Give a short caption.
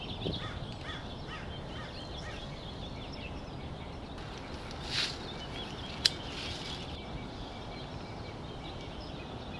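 Outdoor garden ambience: small birds chirping in quick repeated calls over a steady low rumble.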